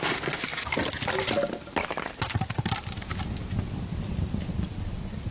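A quick, irregular run of sharp clicks and knocks over the first three seconds, then a steady low background noise with a brief faint high whistle near the end.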